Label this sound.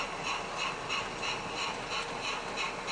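model locomotive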